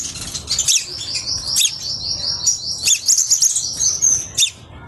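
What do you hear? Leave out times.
Caged male crimson sunbird singing: fast, high-pitched twittering phrases and rapid trills, one after another with short pauses.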